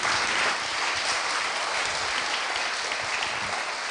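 Audience applauding: steady clapping from a seated crowd that starts a moment in and holds at an even level.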